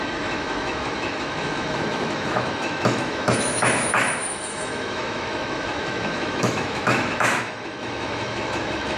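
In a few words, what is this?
machinery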